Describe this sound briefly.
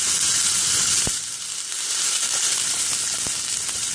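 Raw steak dropped into hot oil in a frying pan.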